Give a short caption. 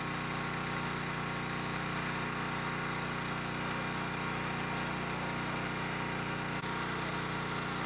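Steady drone of a running engine-driven machine, holding one even pitch with several tones.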